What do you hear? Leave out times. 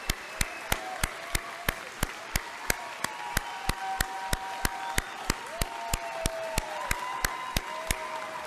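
Crowd applauding and cheering, with whoops rising above the noise.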